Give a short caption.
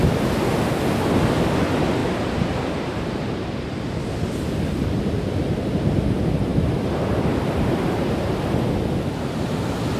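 Rough sea surf breaking on a sandy beach and around a rock stack: a continuous wash that swells and eases as sets of waves come in, with wind buffeting the microphone.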